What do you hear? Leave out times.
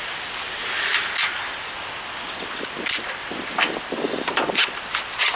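Cordless drill/driver fastening a mini-split outdoor unit's mounting feet to a concrete slab with Tapcon concrete screws. A few scattered clicks come first.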